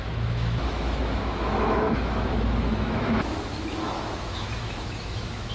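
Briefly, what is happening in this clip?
Low steady rumble of room and camera-handling noise, with faint, indistinct voices from elsewhere in the house.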